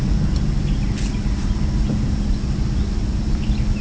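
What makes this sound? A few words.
bird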